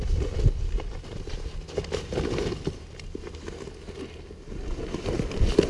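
Scuffling in dry dirt with cardboard armour crumpling and scraping as two people wrestle on the ground, in irregular bursts that are loudest around five and a half seconds in.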